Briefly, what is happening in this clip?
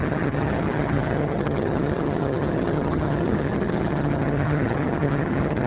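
Wind rushing past the onboard camera of an FPV Raptor model plane.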